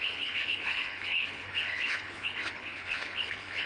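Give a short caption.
A dense, unbroken chorus of high chirping birds.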